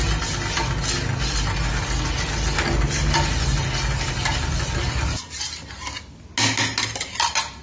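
A metal spoon stirring orange juice and dissolved gelatin in a small steel bowl, with light scrapes and ticks over a steady low hum. The hum stops about five seconds in, and a few sharp metal clinks follow as the bowl is set down.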